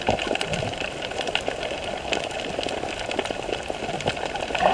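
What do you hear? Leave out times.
Underwater ambient sound picked up by a GoPro in its waterproof housing: a steady hiss full of faint crackling clicks.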